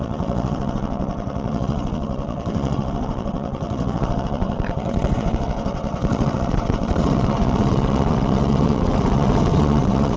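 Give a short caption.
The small engine of a homemade single-ski snowmobile runs under way.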